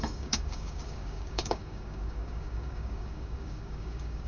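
A few sharp, light clicks and taps from hands handling an electric multicooker and its inner bowl: one about half a second in, another a little over a second later, and one near the end, over a faint low hum.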